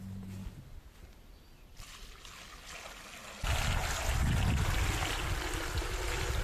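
Water poured from a bucket into a metal pot full of potatoes, splashing and trickling over them. The pour starts softly about two seconds in and becomes a loud, steady gush a little past halfway.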